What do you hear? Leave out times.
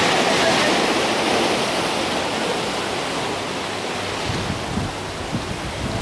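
Outdoor rushing noise of wind and sea surf.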